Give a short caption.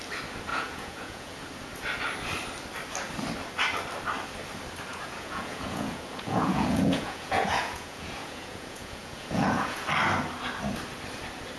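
An adult American Akita and an Akita puppy play-wrestling, with scattered play growls and short yips.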